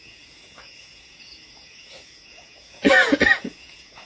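A person coughs a few times in quick succession near the end, after about three seconds of near quiet.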